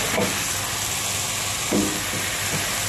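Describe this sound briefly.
Oil sizzling steadily in a pot of sautéing chicken and aromatics.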